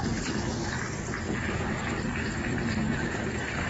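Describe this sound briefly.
A pot of soup boiling hard under its lid: a steady bubbling rumble.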